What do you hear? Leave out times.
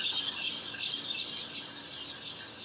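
Egg yolk mixture being poured gradually from a steel bowl into hot milk in a pan.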